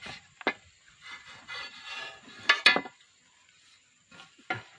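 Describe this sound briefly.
A wet fine whetstone scraping along the steel blade of an egrek, an oil-palm harvesting sickle, in uneven strokes.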